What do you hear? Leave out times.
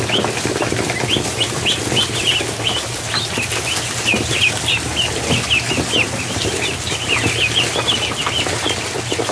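A brood of ducklings peeping constantly, many short high chirps overlapping, with scattered light taps and scuffling from the birds on the floor around their feed.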